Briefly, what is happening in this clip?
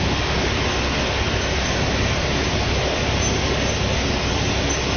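Steady workshop background noise: an even rush with no distinct knocks, clicks or tool strikes.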